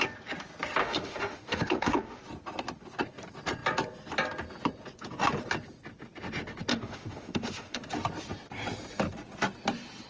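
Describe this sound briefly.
Irregular clicks, taps and rustles of hands working wires and twist-on wire nuts inside a pool heater's sheet-metal electrical box.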